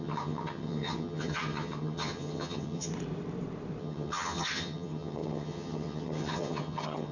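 Light metallic clicks and clinks of the steel AK pistol and small tools being handled on a hard surface, with two louder scraping sounds about four seconds in.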